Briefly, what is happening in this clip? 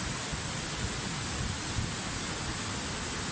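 Waterfall cascading down a steep rock face: a steady, unbroken rush of falling water.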